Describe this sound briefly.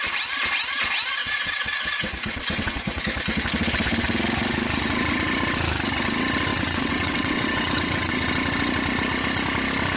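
Single-cylinder four-stroke GY6 150cc ATV engine with a newly fitted PZ27 carburetor, on choke.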